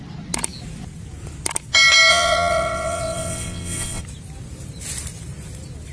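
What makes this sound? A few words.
airgun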